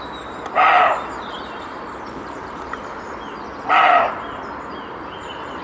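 A roe deer buck barking: two short barks about three seconds apart, an alarm call warning off an intruder it has sensed in its territory.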